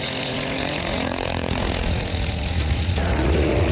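Racing go-kart engines passing close by at speed, their pitch falling as they go past.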